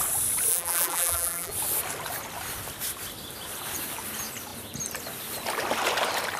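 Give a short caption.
Landing net with a bream in it being swung in from the lake and handled, with soft splashing and water dripping and trickling off the mesh.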